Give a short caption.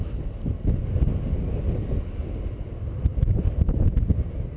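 Wind buffeting the microphone of a camera carried on a paraglider in flight.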